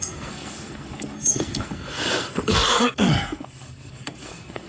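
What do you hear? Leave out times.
Light clicks and knocks of fishing rods being handled on a boat's rod deck.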